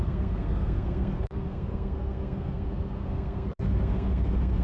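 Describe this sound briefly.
Scania R450 truck running on the road: a steady engine drone with road noise, in several spliced clips.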